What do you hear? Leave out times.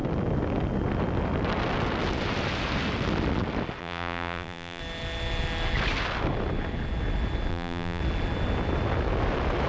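Heavy wind noise on the microphone of an onboard camera riding an RVJET flying wing in flight: a loud, steady rushing.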